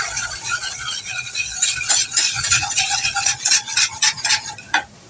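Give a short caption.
Wire whisk clinking and scraping against a stainless steel saucepan in rapid light strokes, stirring sugar into boiling water to dissolve it into a syrup.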